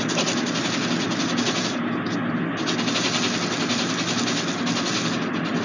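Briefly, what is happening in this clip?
Dense, rapid clicking and rattling of small plastic diamond-painting drills in a plastic tray as it is handled and shaken.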